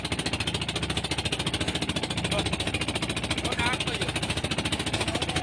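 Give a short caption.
Engine of a small wooden outrigger fishing boat running steadily under way, a rapid, even chugging.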